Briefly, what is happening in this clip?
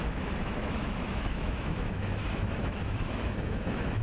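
Wind rushing over the onboard camera microphone of an Art-Tech Diamond 2500 electric RC glider in flight, loud and steady, with a low hum from its spinning propeller and electric motor.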